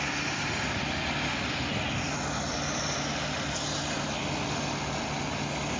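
Preet combine harvester running, its unloading auger pouring grain into a tractor trolley. The engine and machinery give a loud, steady drone with a constant low hum.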